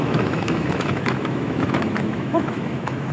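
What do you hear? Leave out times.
A person running on a city sidewalk: irregular footfalls and the phone rubbing against his shirt, over passing city traffic.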